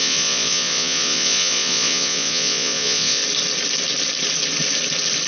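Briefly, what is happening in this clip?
Onion, garlic and bay leaf frying in hot oil in a pan, a steady sizzle while the onion browns.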